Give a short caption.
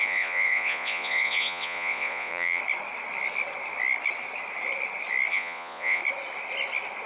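A chorus of frogs calling: many short croaks overlapping at a steady rate around one pitch.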